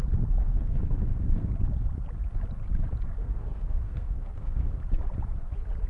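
Water lapping and slapping against the hull of a fishing kayak on choppy water, with wind rumbling on the microphone as a steady low noise.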